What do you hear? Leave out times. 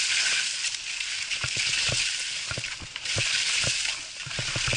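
Skis sliding and turning through soft snow: a continuous hiss that rises and falls in loudness.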